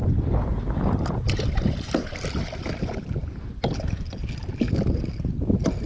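Wind buffeting the microphone on a plastic sit-on-top kayak on open water, a steady low rumble, with scattered light knocks and clicks.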